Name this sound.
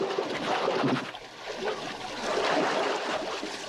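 splashing water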